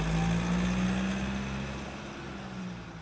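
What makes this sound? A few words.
engine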